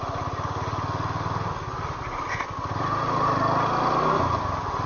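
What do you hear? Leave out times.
TVS Apache RTR 200's single-cylinder engine running under way as the motorcycle is ridden.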